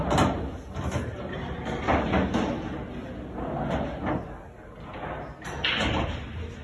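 Pool balls clacking on a coin-operated pool table: a sharp cue strike on the cue ball right at the start, then balls knocking and rolling. Another sharp strike comes near the end.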